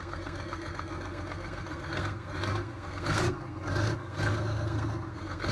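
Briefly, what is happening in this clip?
Tractor diesel engine running steadily.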